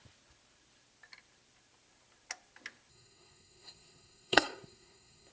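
Allen wrench clicking and clinking against the steel bolt heads as the bolts locking the hot stamp machine's head are loosened: several light metallic ticks, then one sharper clink a little more than four seconds in.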